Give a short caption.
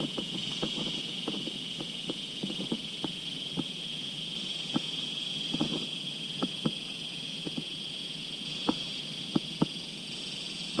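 A steady, high-pitched buzz of insects in the riverside trees, with scattered light clicks and taps throughout.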